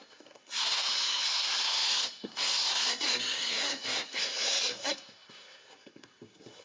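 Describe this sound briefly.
Cordless drill driving a half-inch stitch screw through stone-coated chimney flashing.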